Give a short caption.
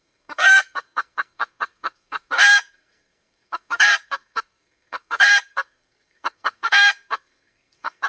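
Red junglefowl hen cackling.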